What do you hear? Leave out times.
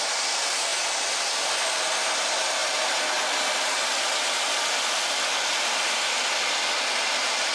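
Turboprop aircraft engines running on the ground: a steady, loud hiss and whine.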